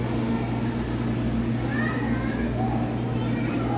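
Indistinct background chatter of visitors, including children's voices, over a steady low hum.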